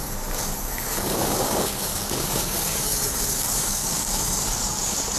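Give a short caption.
Small red mini Bengal light (Weco ghost light) burning with a faint, steady hiss.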